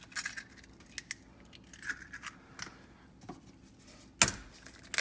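Eggs tapped and cracked against the rim of a stainless steel mixing bowl: a string of sharp taps, the loudest about four and a half seconds in and again near the end.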